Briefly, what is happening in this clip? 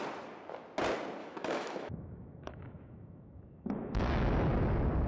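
Anil Fireworks Golden Goose 3-inch sky shot shells launching and bursting: a series of loud, sharp bangs and bursts with short gaps between them.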